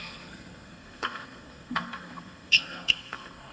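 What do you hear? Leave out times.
A frontenis rally: about nine sharp cracks at uneven intervals as the hard rubber ball is struck by rackets and rebounds off the front wall. Between the hits, players' shoes give short high squeaks on the court floor.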